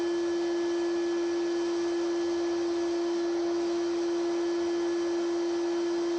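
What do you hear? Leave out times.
A steady, pure single tone at a middle-low pitch, held without change apart from two brief dips, over a faint hiss.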